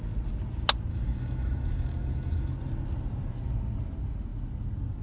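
Steady low rumble of a Honda car driving, heard from inside the cabin, with one sharp click about a second in.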